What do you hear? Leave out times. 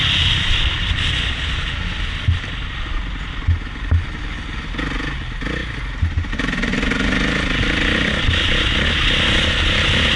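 Onboard sound of a Honda CRF450 single-cylinder four-stroke motocross bike being ridden on a dirt track. The engine runs under changing throttle.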